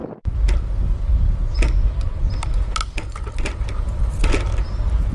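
Riding noise from a bicycle-mounted action camera: a steady low rumble of wind on the microphone and wheels on the road, with scattered light clicks and rattles from the bike and its wire front rack. The sound cuts out for a moment about half a second in.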